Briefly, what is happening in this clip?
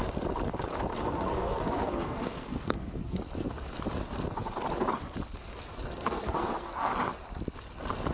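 Mountain bike descending a dusty dirt trail at speed: tyres rumbling over dirt and roots, with constant irregular knocks and rattles from the bike over bumps, and wind buffeting the helmet or bike-mounted action camera.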